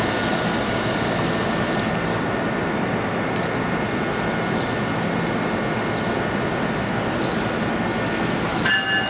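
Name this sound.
locomotive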